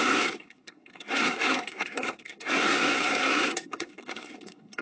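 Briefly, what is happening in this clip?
Electric domestic sewing machine stitching a seam in four short runs, stopping and starting between them as the fabric is guided under the presser foot.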